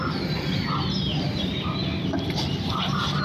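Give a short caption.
Birds chirping in the background: many short, quick chirps repeating throughout, over a faint low hum.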